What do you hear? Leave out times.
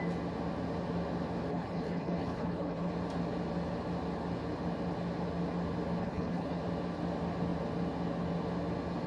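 Steady mechanical hum with a low drone and even hiss that does not change, like an appliance or ventilation unit running in a small room.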